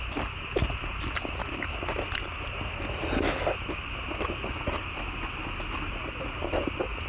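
Close-up eating sounds: chewing and mouth noises over a mouthful of kimchi stir-fried pork and a lettuce wrap, with scattered sharp clicks of chopsticks on the cast-iron cauldron lid. One louder burst comes about three and a half seconds in, and a steady high hiss runs underneath.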